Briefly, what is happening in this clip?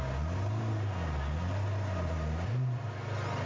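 A Pagani supercar's V12 engine idling.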